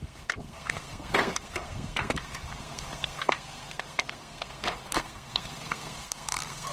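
Scattered clicks and clunks of hand-held metal parts and tools being moved around, over a steady low hum.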